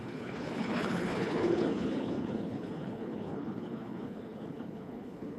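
A vehicle passing by on the highway, its noise swelling to a peak about one and a half seconds in and fading away, over the steady low running of an idling motorcycle engine, the Trident 660's inline three-cylinder.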